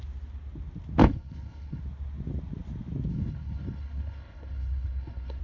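Steady low wind rumble on the microphone, with one sharp knock about a second in, the loudest sound, and a fainter click just before it; rustling handling noise follows as the phone is carried.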